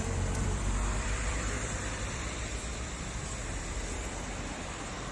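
Street traffic noise: a low rumble of passing vehicles over a steady hiss, loudest about a second in and easing off.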